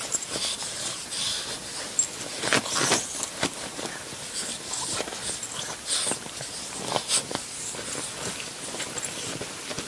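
Boston Terrier digging and pawing at bed sheets and a duvet to make its bed, with irregular scratching and fabric rustling. The busiest scratching comes about two and a half seconds in.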